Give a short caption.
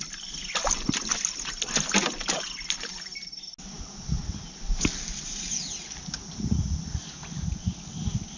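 Water splashing and sloshing at the side of a boat, irregular and fairly loud, over a steady high-pitched hum.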